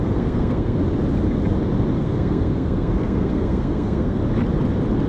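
Steady rumble of wind on the microphone, mixed with the rushing of moving river water. It holds at an even level throughout.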